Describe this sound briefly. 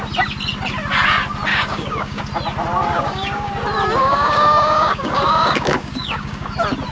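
A flock of brown hens clucking and calling continuously, many short overlapping calls, over a steady low hum.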